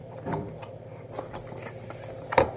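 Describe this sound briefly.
Eating at a table.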